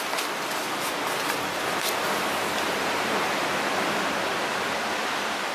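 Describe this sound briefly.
Steady rushing noise with no pitch.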